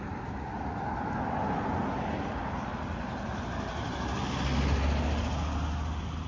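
A road vehicle passing close by over steady city traffic noise, its low engine rumble swelling to a peak about five seconds in and then fading.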